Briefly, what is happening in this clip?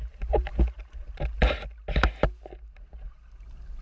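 Underwater ambience picked up by a submerged camera.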